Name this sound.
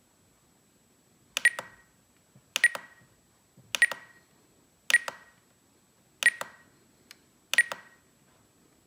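radio transmitter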